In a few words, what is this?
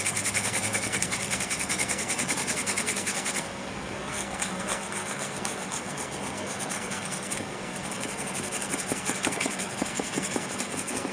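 scrubbing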